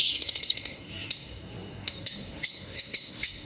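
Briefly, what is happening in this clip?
Young lovebirds in a wire cage chirping with sharp, high calls.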